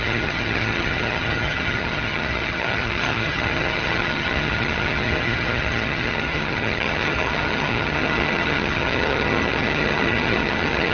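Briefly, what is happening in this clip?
San Francisco cable car climbing toward the listener on its rails: a steady whirring hum with several high ringing tones, broken by a few low thumps.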